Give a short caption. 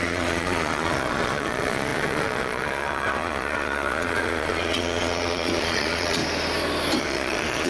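Tractor diesel engines running steadily while pulling on chains.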